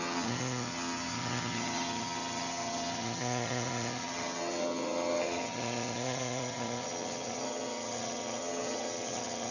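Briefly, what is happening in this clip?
Gasoline two-stroke chainsaw ripping a log lengthwise in a chainsaw mill, running at high revs under steady load.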